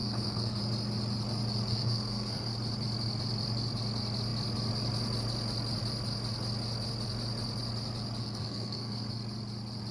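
Tigercat 630E skidder's diesel engine idling steadily, heard close up at the open engine bay, with a steady high whine over the low hum.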